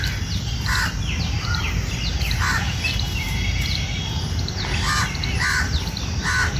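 Crows cawing, a string of short caws spaced about a second apart, over faint chirps of smaller birds and a steady low background hum.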